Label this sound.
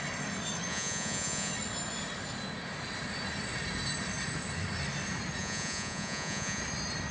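train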